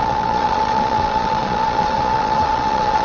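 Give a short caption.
A fume extractor's fan running steadily: an even rush of air with a constant high-pitched whine.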